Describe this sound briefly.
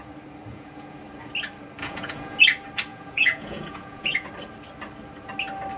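Budgerigars chirping in short, scattered calls.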